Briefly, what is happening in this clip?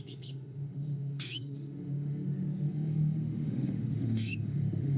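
Young domestic canary giving sharp 'cuit' calls.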